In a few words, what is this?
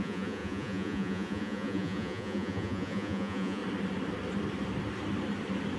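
machine hum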